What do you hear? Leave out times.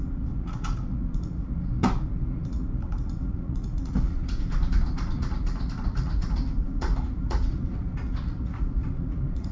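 Computer keyboard typing and clicking in irregular runs, over a steady low hum.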